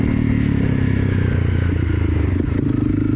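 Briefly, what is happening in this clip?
Dual-sport motorcycle engine ridden off-road, its revs rising and falling over and over as the rider works the throttle and gears, with knocks and rattles from the bike over the rough track.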